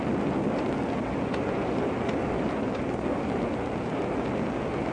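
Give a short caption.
A steady rushing noise with a few faint ticks on an old film soundtrack.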